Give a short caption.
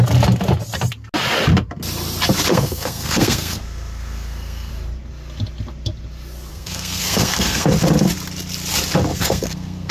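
Groceries being handled and stowed in a refrigerator: cans knocking against each other and the drawer, plastic packaging rustling and crinkling, items set down on the shelves with irregular knocks and clatters.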